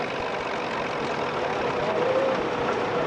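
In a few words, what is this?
tractor engine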